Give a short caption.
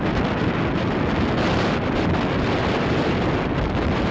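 Strong wind blowing across the microphone: a loud, steady rushing noise.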